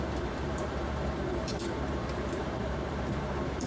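Light metallic clicks, a handful at irregular moments, as a spring hose clamp is worked into the jaws of Lang 3977 angled locking hose clamp pliers.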